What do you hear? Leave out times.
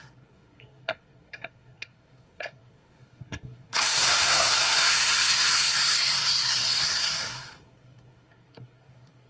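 Electric screwdriver running in short bursts as it backs out the screws holding a server CPU heat sink.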